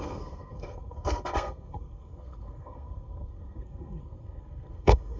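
Short bursts of splashing and rustling as a large pike is lifted out of a landing net beside a fishing kayak, over a low rumble of wind on the microphone. One sharp knock near the end.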